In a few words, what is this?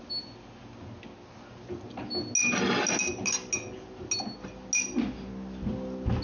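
dishes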